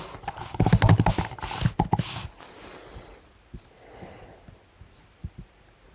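A quick run of laptop keyboard clicks about a second in, then a few faint, scattered clicks.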